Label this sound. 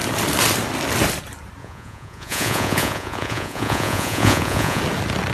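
plastic wrap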